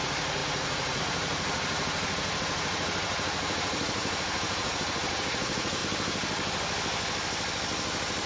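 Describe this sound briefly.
Band sawmill running steadily, its blade cutting through a large agathis (damar) log, with a constant hum and a high hiss.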